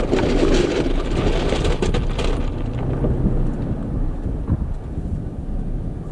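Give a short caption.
Toyota FJ Cruiser's 4.0-litre V6 running as it drives slowly over a rough dirt trail, with a steady low rumble and wind on the microphone.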